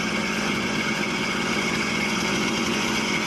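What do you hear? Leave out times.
Stihl MS 440 two-stroke chainsaw running at full throttle, cutting through a pine log on an Alaskan chainsaw mill.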